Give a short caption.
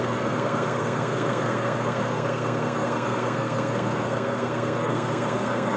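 Large JET engine lathe running steadily, a continuous hum with several steady tones, its chuck spinning while a taper is turned in 1018 steel with light cuts.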